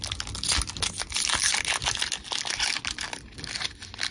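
Foil trading-card booster pack being torn open and crinkled by hand: a dense run of crackles that thins out after about three seconds.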